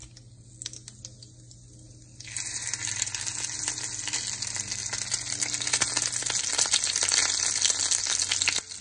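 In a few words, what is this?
frying fish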